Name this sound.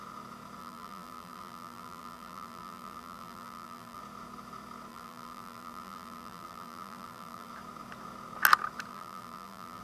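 room hum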